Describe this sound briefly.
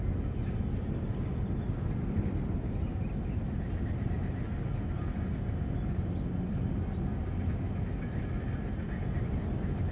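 Steady outdoor harbour ambience: a constant low rumble with faint distant hum and a few small ticks.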